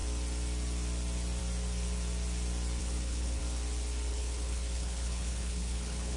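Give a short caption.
Steady electrical hum with a ladder of overtones under a constant hiss, and no other sound: the noise floor added to a silent film's transfer, which has no soundtrack of its own.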